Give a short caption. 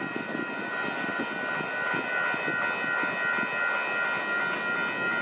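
Railroad grade-crossing bell ringing steadily while the rear of a grain train of covered hopper cars rolls away on the rails.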